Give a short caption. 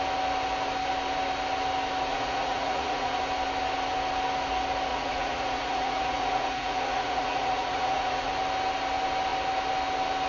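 A small electric cooling fan whirring steadily, with a steady mid-pitched whine and a lower hum over an even hiss.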